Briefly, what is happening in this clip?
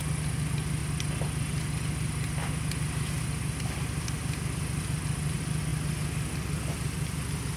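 Vehicle engine running steadily as a low, even drone while driving along a dirt track.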